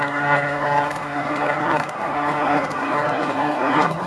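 Engine of a Volkswagen Mk2 Jetta rally car, heard from inside the cabin, holding a steady high note under load with scattered clicks from the stage road. The note drops suddenly at the end.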